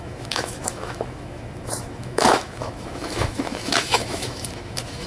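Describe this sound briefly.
Fingers and nails picking at the plastic lid and foil seal on top of a Pringles can.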